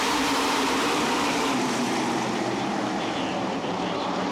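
A full field of SK Modified race cars accelerating together on the start, their small-block V8 engines blending into one loud, steady drone of many overlapping engine notes.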